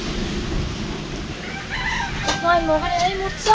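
A rooster crowing once: one drawn-out crow of about a second and a half, starting a little past one and a half seconds in, over a steady low rumble.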